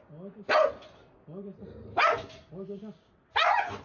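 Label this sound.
dog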